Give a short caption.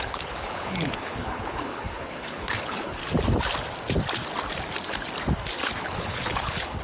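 Bare feet splashing and wading through ankle-deep seawater.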